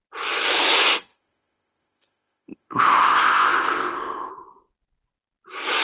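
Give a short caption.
A man doing deep belly-breathing exercises, loud breaths with pauses between them: short, sharp breaths alternate with longer ones that fade away, about five of each. These are slow, deep breaths that fill the belly, used to wake up atrophied core muscles after a spinal cord injury.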